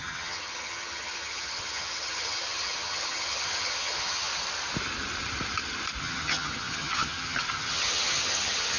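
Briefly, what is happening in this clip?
Lamb and potatoes frying in hot fat in a wide wok: a steady sizzle.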